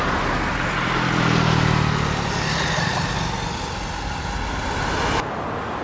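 Road traffic noise with a vehicle engine passing, loudest about one and a half seconds in. The sound changes abruptly shortly before the end, dropping to quieter street ambience.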